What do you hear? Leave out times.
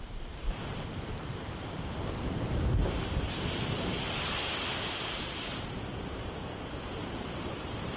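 Storm surf breaking and washing against a concrete sea wall, driven by swell from a hurricane offshore.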